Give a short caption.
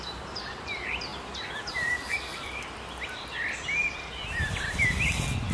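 Several birds singing at once, a common nightingale among them, in quick, varied phrases of chirps and trills.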